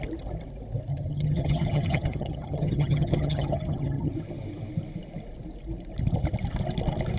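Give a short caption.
Scuba diver breathing through a regulator underwater.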